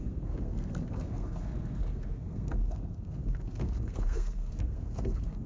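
Wind rumbling on the microphone over water lapping at a plastic kayak hull, with scattered small splashes and knocks.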